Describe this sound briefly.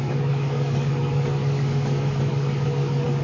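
Steady low mechanical hum with a fainter, higher tone above it, unchanging in level.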